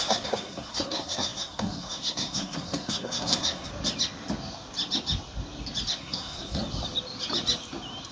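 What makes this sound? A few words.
chicken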